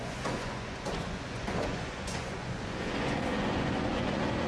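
Road traffic with a vehicle engine running, growing louder about three seconds in.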